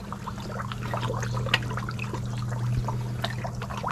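Koi pond water splashing and trickling as hungry koi feed at the surface, with many small scattered splashes. A steady low hum runs underneath.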